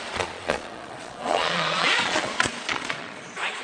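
RC monster truck's motor revving in two bursts, with its tires spinning, and two sharp knocks as the truck hits the ramp and wall.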